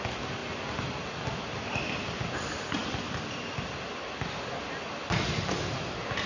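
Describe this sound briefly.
Volleyballs being spiked in warm-up.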